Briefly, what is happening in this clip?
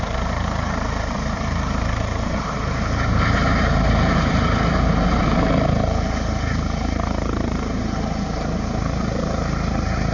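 Airbus H145 twin-turbine helicopter, first passing with its pitch falling.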